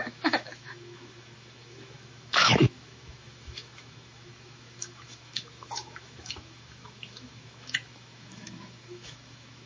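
A single short, loud burst of breath from the eater about two and a half seconds in, then faint scattered mouth clicks and chewing over a low steady hum.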